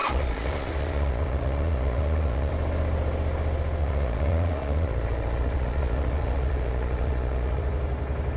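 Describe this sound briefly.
Sport motorcycle engine started on the electric starter after a fresh oil change, so the new oil circulates before the level is rechecked.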